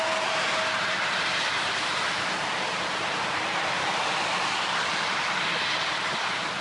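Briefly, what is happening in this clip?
Motorway traffic: tyre and engine noise of passing cars and lorries, with a faint steady whine from a passing vehicle.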